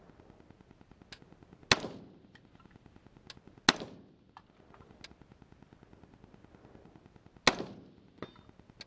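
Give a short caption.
Smith & Wesson M&P15 AR-15 rifle firing 55-grain V-Max rounds in slow, aimed semi-automatic fire.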